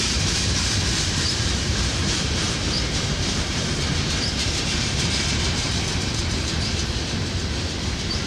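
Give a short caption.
Freight train of loaded tank cars and boxcars rolling steadily past.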